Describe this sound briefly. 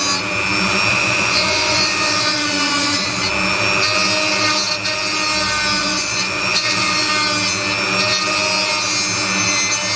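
Dremel rotary tool grinding burnt fiberglass out of a printed circuit board: a high motor whine over a rasping grind, its pitch wavering as the bit is pressed into the board.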